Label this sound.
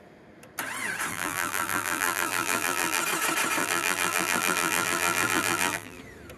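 car engine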